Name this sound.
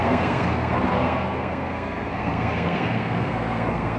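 train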